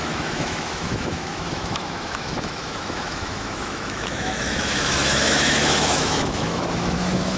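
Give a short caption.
Road traffic.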